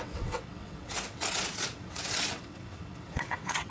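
Cardboard shoe box and tissue paper being handled: a few short papery rustles, then a quick run of sharp clicks and taps near the end.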